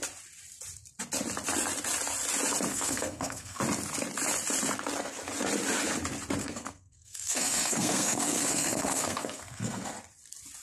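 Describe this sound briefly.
Fingers crumbling and rubbing dry sand-cement dirt, the powder and grit sifting onto a sheet of brown paper with a continuous crackly, gritty rustle.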